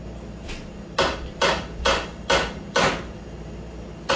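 A metal utensil tapping sharply against cookware: five quick knocks about two a second, then one more after a pause, with a fainter tap before them.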